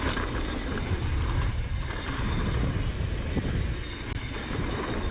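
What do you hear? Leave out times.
Mountain bike ridden downhill over rocks and dirt.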